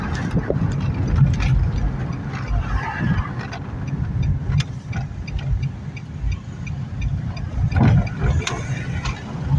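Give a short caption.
Road and engine noise of a moving car, heard from inside the cabin as a steady low rumble.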